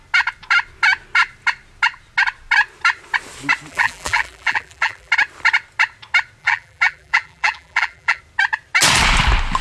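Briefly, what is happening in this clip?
Wild turkey toms gobbling and calling in long rapid runs of pitched notes: a quick burst.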